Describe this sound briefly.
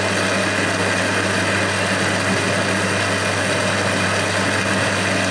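Eudora Supernova 1002 front-loading washing machine running in the wash, its drum turning a large load of laundry with a steady mechanical hum.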